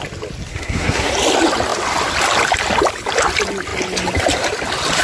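Bare feet crunching over a shingle beach of small pebbles, with sharp irregular clicks of stones, mostly in the middle of the clip, over the wash of small waves on the shore.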